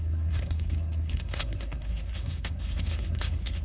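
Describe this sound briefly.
A chocolate bar's plastic and foil wrapper being handled and peeled open, crackling in quick irregular clicks, over the steady low hum of a car.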